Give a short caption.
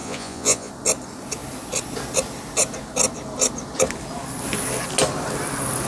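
Large tailoring shears cutting through blouse fabric.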